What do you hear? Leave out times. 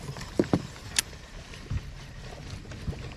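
Knocks and clicks of rod, reel and gear being handled in a fishing boat.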